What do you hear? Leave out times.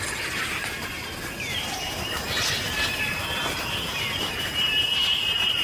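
Bird calls.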